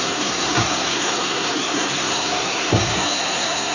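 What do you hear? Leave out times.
Shark corded vacuum running steadily while its small wand tool vacuums dust off the top of a refrigerator, with a few light knocks of the tool against the surface.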